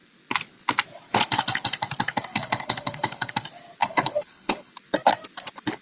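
Computer keyboard being typed on: after a short silent start, a fast even run of key presses lasting about two seconds, then slower scattered keystrokes, as text in a query is deleted and retyped.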